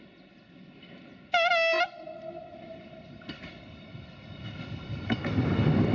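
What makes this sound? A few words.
diesel train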